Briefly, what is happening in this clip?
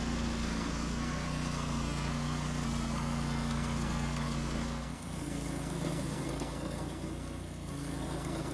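Engine of an EZ Boardwalk 40 portable bandsaw mill running steadily under load as its band blade saws through a large white oak log.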